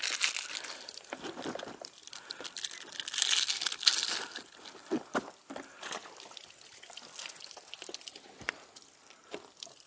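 Thin plastic water bottle crinkling and crackling in scattered bursts as it is handled, loudest around three to four seconds in.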